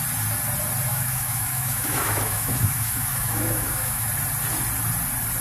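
Steady low machine hum with a faint high hiss, and one light knock about two and a half seconds in as the blue plastic filter housing is handled.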